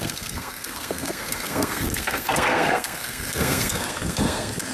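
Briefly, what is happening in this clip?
Mountain bike running fast down a dirt singletrack: a steady rush of tyre and air noise with frequent clicks and rattles from the bike over the rough trail.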